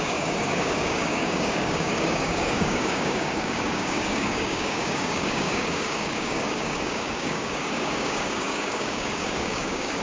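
Steady wash of sea surf on the shore, an even rushing noise.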